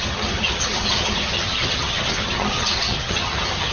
refrath, lustheide, garagenabfluss bei regen
garagenabfluss und dach bei starkem regen
soundmap nrw - social ambiences - sound in public spaces - in & outdoor nearfield recordings